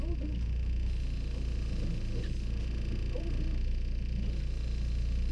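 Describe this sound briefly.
Boat's outboard motor running steadily at low speed, a constant low drone.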